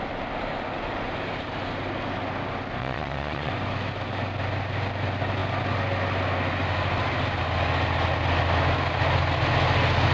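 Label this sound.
diesel locomotive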